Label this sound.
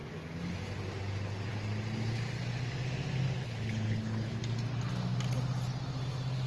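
vehicle engine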